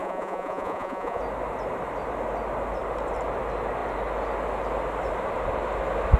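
Freight train of tank wagons hauled by a pair of class 1800 electric locomotives, approaching from a distance: a steady rumble that slowly grows louder. A single low thump about six seconds in.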